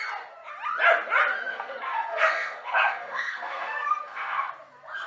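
Dogs barking repeatedly while attacking a snake, in a run of short barks close together.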